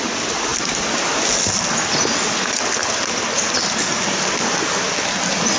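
Mountain stream running steadily, with a scattering of light clicks and rustles close by; the sharpest click comes a little after two and a half seconds in.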